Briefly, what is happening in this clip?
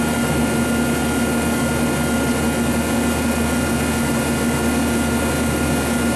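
TIG (heliarc) welding arc on aluminum, buzzing steadily with a hiss through the final weld pass.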